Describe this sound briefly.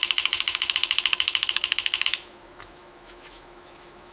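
Typing on a Geonworks Frog mechanical keyboard fitted with lubed Sillyworks Hyacinth v2 linear switches in an aluminum plate, with CRP Desko keycaps.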